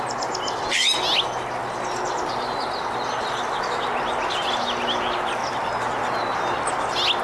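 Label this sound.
songbird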